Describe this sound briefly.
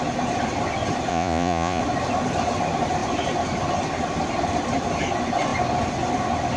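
A broiler shed full of chickens: many small calls from the flock throughout, over a steady mechanical hum.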